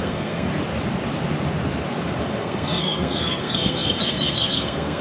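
A songbird sings one short phrase of about nine downslurred whistled notes that start about two and a half seconds in and come faster toward the end, over faint steady outdoor background noise.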